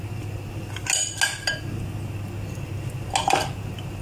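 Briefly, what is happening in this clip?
Spoon clinking against a glass mixing bowl while chicken pieces are turned in a thick yogurt marinade.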